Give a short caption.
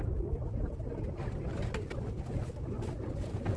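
Steady low background rumble.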